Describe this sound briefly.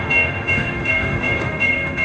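Freight train of autorack cars rolling past, with a rhythmic clatter of wheels over the rails and a steady high-pitched ringing tone throughout.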